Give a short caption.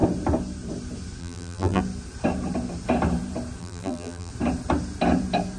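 Metal clunks and clinks as a rebuilt high-pressure pump for a spray foam proportioner is handled and seated back into the machine's pump frame.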